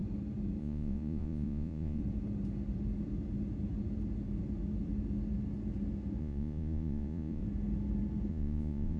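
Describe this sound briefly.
Airbus A320's jet engines at climb thrust just after takeoff, heard inside the cabin: a steady rumble with a constant low hum.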